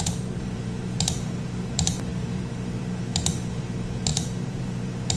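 Six faint computer mouse clicks, roughly a second apart, as settings are picked from dropdown menus and the Apply button is pressed. A low steady hum lies underneath.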